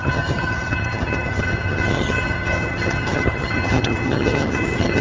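Grade-crossing warning bell ringing as a steady, high, bell-like tone over the low rumble of an approaching BNSF train.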